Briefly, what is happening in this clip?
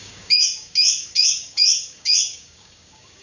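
Male Fischer's lovebird giving its sharp, high 'ngetik' ticking notes, which sound like lato-lato clacker balls.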